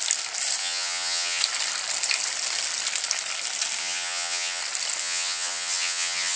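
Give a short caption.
Rice and cheese fritters deep-frying in hot oil in an aluminium pan: a steady sizzle with many small crackles.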